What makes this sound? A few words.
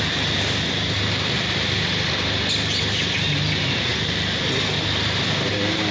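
insects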